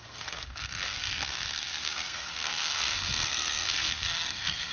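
Battery-powered electric rubber-tapping knife running as it shaves a tapping groove into rubber tree bark: a steady, mostly high-pitched mechanical whirring that sets in about a second in.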